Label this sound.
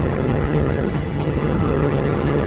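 train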